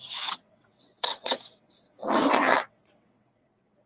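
Handling noise of a metal chain necklace being rubbed and shifted in the hands: short rasping rubs with a few light clicks, in three brief bursts, the loudest a little over two seconds in.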